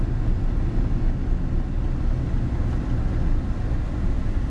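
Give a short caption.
Pickup truck engine and road rumble heard from inside the cab as it drives slowly.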